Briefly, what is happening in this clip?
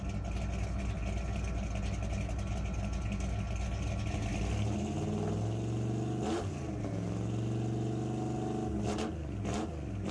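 1972 Ford pickup's engine idling through its exhaust, blipped up and back down several times.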